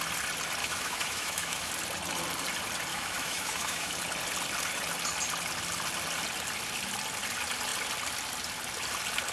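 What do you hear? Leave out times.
Water trickling steadily, a small stream running over rocks into a shallow pool.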